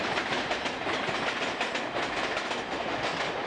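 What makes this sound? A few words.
train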